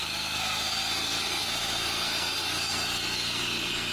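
Makita corded circular saw spinning up to a high whine, running free without cutting, then winding down with a falling whine over the last second or two. Under it, the portable inverter generator powering the saw runs steadily on charcoal gas from a gasifier.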